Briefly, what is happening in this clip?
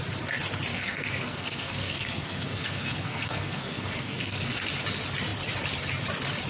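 Anchovy fritter frying in a pan of hot oil: a faint sizzle with scattered small crackles and pops.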